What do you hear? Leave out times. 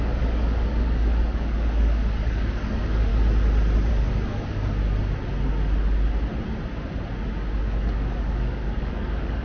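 Street traffic noise with a steady low rumble.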